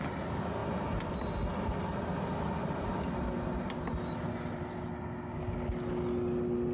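A dehumidifier's locked-up compressor buzzing as it fails to start: a steady low buzz sets in about halfway through and holds, over the unit's steady running noise.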